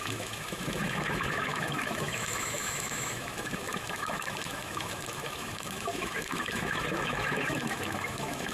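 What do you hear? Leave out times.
Scuba diver breathing through a regulator underwater.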